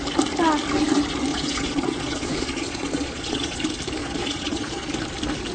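Water from a garden hose pouring steadily into a metal bucket.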